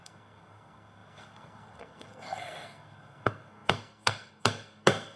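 A mallet striking a rivet setter five times in quick succession, about two and a half blows a second, setting a rivet through the leather suspender straps.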